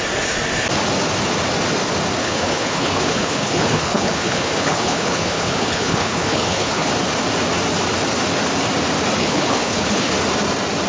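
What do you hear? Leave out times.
Poultry slaughtering line machinery running: a steady, even roar from the overhead shackle conveyor and processing machines.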